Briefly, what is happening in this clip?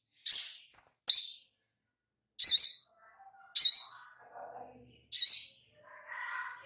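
Brown-throated sunbird (sogok ontong) calling.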